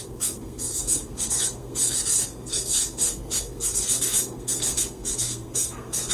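Marker pen writing on a paper flip chart: a quick run of short, faint scratchy strokes.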